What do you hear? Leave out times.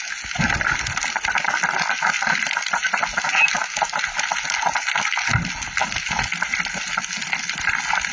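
Underwater sound heard through an action camera's housing: a dense, continuous crackle of small clicks over a low rush of water.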